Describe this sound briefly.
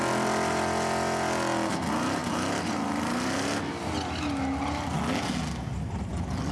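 Drag-race car engines revving at the starting line and pulling away, the pitch climbing and dropping with each rev.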